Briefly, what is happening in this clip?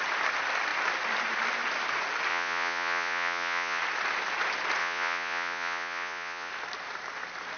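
Large audience applauding in a hall.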